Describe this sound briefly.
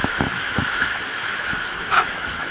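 River rapids rushing around a wooden river boat, a steady watery rush that swells and fades.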